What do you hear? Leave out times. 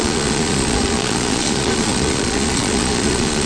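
Steady low background hum with no speech, such as ventilation or machinery noise in a quiet room; a couple of faint ticks.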